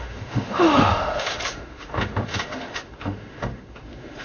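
Rustling, scraping and small knocks of bags and gear being handled on a cellar floor, loudest about a second in, then a run of light clicks and bumps that fade toward the end.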